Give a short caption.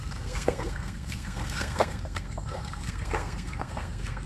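A hoe working wet mud on a rice-paddy bund: irregular wet slaps and scrapes of the blade in the mud, with sloshing and trickling water.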